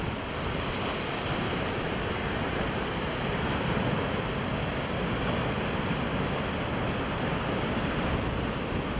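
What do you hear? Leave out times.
Heavy surf: large waves breaking over the boulders of a rocky shore and washing back, a continuous rushing noise that swells and eases from wave to wave.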